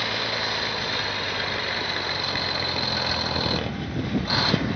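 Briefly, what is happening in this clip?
Engine of a heavy V-plow snowplow running steadily under load as it pushes through deep snowbanks.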